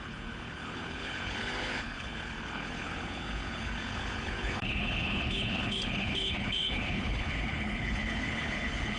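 Motorcycle riding along the road, its engine running under a steady rush of wind noise. A horn beeps four short times about five and a half seconds in.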